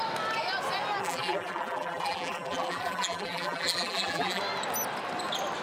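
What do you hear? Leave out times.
Basketball game sounds in a large indoor hall: a basketball bouncing on the hardwood court amid steady overlapping chatter from players and spectators.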